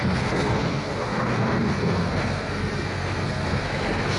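Diesel engine of a SANY hydraulic excavator running steadily under load, with several bursts of concrete and debris crashing down as a wall is pulled apart.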